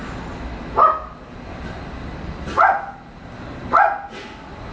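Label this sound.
dog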